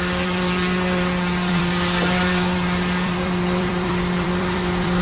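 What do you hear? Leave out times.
OMPHOBBY M2 electric RC helicopter.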